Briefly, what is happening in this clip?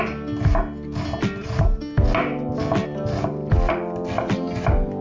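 Chef's knife slicing an onion on a wooden cutting board.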